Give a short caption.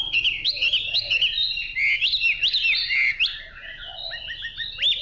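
A caged Chinese hwamei singing a long, varied run of loud whistled phrases.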